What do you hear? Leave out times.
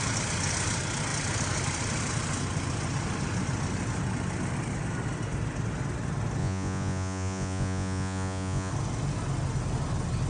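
Road traffic passing: a steady low rumble of engines and tyres from a bus and cars.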